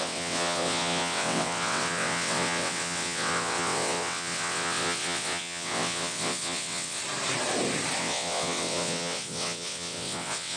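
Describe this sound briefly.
High-pressure water jet from a pressure-washer lance spraying against a car's body panels and wheel: a loud, steady hiss of spray and spatter.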